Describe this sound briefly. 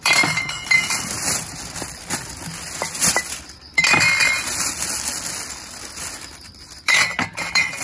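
Glass bottles clinking against one another as they are set one at a time into a plastic crate, with several sharp, loud clinks among lighter taps. Between them a plastic shopping bag rustles as the bottles are pulled out of it.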